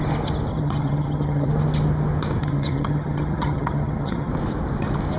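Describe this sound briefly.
Tennis balls being struck with rackets and bouncing on a hard court.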